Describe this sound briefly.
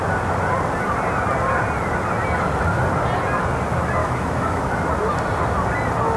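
A steady chorus of many overlapping distant bird calls, over a low steady rumble.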